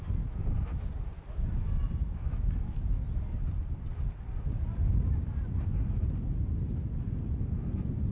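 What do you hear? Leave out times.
Wind buffeting the microphone outdoors.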